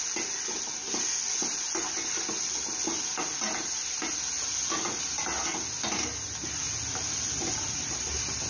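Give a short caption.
Onion and green chilli-garlic paste sizzling in oil in a stainless-steel pan while being sautéed. A steel spatula scrapes and clicks against the pan over and over.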